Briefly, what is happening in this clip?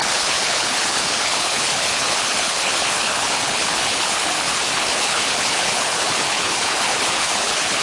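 Large waterfall thundering steadily down a rock face, a dense, even rush of falling water and spray.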